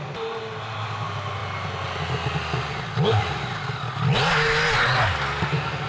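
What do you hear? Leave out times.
Yamaha Tracer sport-touring motorcycle ridden hard past the roadside, its engine revving up and down as the throttle is opened on a sandy corner to make the rear tyre lose traction. It starts after a moment of silence.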